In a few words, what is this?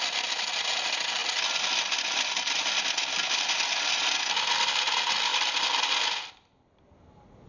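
marble run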